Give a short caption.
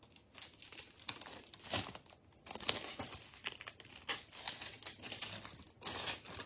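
Plastic film collar being peeled off the side of a soft mousse cake, crackling and crinkling.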